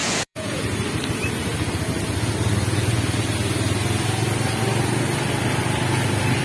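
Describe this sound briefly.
Heavy rain pouring down in a dense, steady hiss.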